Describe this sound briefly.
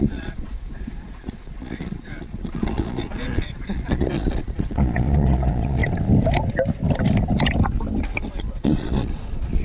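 Muffled, indistinct voices with irregular knocks and rumble, dulled by a waterproof camera housing.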